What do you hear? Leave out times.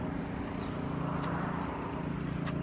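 Outdoor traffic noise over a steady low mechanical hum.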